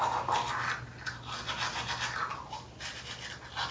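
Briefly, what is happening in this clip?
Manual toothbrush scrubbing teeth: faint, uneven back-and-forth brushing strokes.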